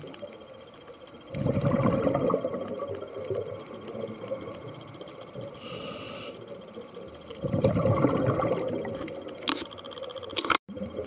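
Underwater sound of a scuba diver breathing through a regulator: two gurgling rumbles of exhaled bubbles, about one and a half and seven and a half seconds in, with a faint hiss of inhalation between them.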